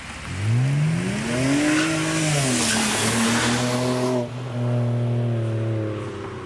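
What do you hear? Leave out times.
2006 BMW 330i's N52 straight-six with a muffler-delete exhaust, accelerating past. The engine note climbs steeply, drops at an upshift of the automatic, climbs again.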